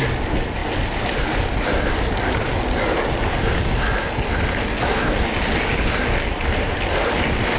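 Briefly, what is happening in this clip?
Off-road vehicle running steadily on a trail, with heavy wind buffeting the microphone.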